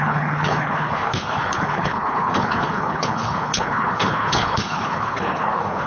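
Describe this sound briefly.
A basketball knocking sharply at irregular intervals as it bounces on a concrete driveway and hits the hoop's backboard and rim, about a dozen impacts over a steady hiss.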